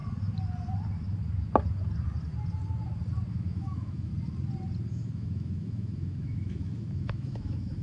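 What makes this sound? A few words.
outdoor ambience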